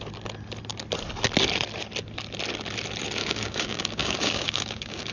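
Plastic zip-top bag crinkling and rustling as hands rummage through the soft plastic fishing baits inside it, with many irregular sharp crackles.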